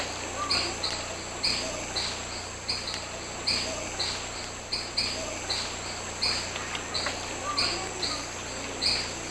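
Tropical riverside forest ambience: a short, high chirp repeated about twice a second over a steady high insect drone.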